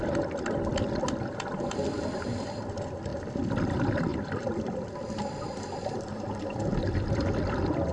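Underwater sound heard through a camera housing: a steady, muffled rumble of water with a few sharp clicks. Twice it swells into a gurgling rush of a scuba diver's exhaled bubbles.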